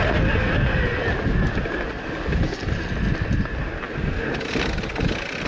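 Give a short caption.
Mountain bike riding over a rough trail: wind buffeting the microphone over the rumble and rattle of the tyres and frame, with a few sharp knocks.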